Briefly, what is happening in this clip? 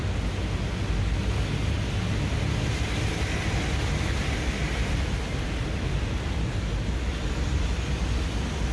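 Steady noise of heavy rain on a moving car and its tyres on the flooded road, heard from inside the car.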